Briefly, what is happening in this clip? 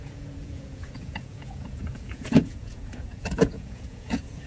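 Hand screwdriver turning screws into the rim of a marine speaker in a pontoon's side panel: scattered sharp clicks and taps of the tool and screw against the speaker's rim.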